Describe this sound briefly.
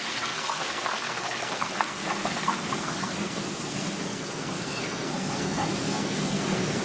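Hot oil sizzling and bubbling in a commercial deep fryer as fries cook: a steady rushing hiss.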